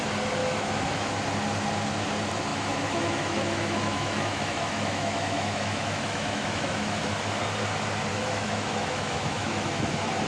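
Steady hum and rushing air inside a moving Ozone passenger elevator car.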